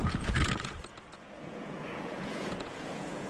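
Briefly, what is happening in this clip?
Mountain stream rushing over rocks, a steady wash of water noise.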